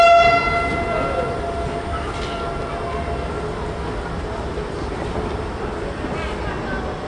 Having accompanied a friend to the train, I did a short recording with a Zoom H2n in surround mode as lots was happening: a large group of people with kids were waiting for a different train, a local one going to villages around the city. Kids were shouting and throwing firecrackers at each other. Once their train arrives, they climb in and the soundscape gives in to the more mechanical noises of the trains and signals (departing carriages, a locomotive passing by etc.)